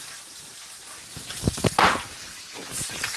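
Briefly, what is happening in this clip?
Venison shanks frying in hot bacon fat in a cast iron Dutch oven: a steady sizzling hiss.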